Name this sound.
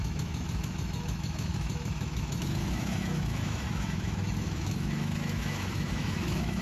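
small engine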